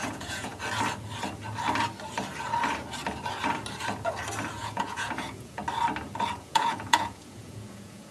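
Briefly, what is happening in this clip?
A spoon stirring milk tea in a metal saucepan. A few light taps come first.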